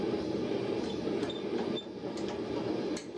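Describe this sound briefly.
A forge running with a steady loud rush, with faint clinks of tools.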